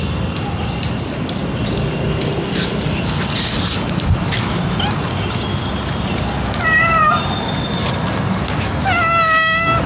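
A domestic cat meowing twice: a short meow about seven seconds in, then a longer, louder meow near the end.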